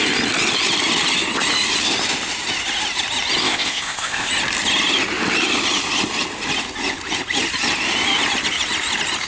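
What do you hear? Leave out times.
Traxxas Stampede XL-5 RC monster truck's brushed electric motor whining, its pitch sweeping up and down as the throttle is worked, over the noise of the tyres on dirt and gravel.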